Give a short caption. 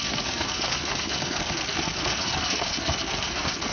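Vintage stationary engine with magneto ignition running steadily, its twin flywheels turning while it belt-drives a small water pump.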